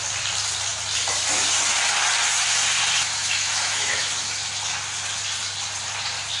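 Onion frying in hot oil in a wok: a steady sizzle that swells about one and a half seconds in, then settles.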